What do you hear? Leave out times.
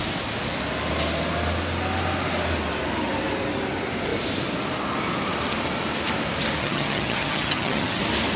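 Steady rain on a city street, an even hiss.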